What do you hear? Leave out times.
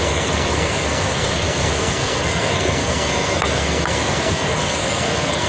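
Steady cockpit noise of an Airbus A320 taxiing: a low rumble with an even hiss over it, broken by a handful of short sharp clicks.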